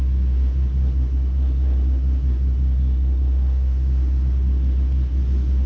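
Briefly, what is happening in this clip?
A sportfishing boat's engines running steadily under way: a continuous low drone with the rush of churning wake water along the hull.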